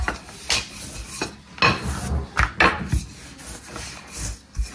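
Wooden rolling pin rolling out flour tortilla dough on a stone countertop: a low rolling rumble, broken by several sharp clacks as the pin knocks against the stone.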